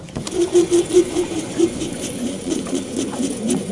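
Fishing reel being cranked fast to take up line on a catfish that has taken the bait: a rhythmic whirring hum with light clicks, a few handle turns a second, dropping a little in pitch about two seconds in.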